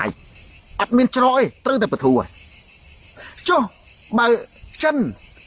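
Steady high-pitched chirring of insects that runs on unbroken under and between a man's talk.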